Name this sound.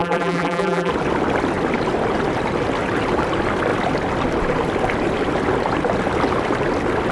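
floodwater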